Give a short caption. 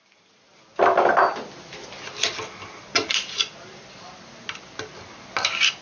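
A few scattered knocks.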